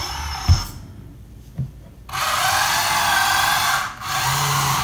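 Electric track drive motors and gearboxes of a 1/14 RC metal hydraulic skid steer loader running as it drives and turns on a wooden floor. A short burst comes about a third of half a second in, then a longer run of about three seconds with a brief break near the end.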